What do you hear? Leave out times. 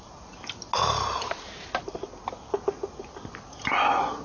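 A person eating close to the microphone.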